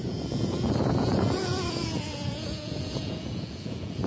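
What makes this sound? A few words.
RC nitro engine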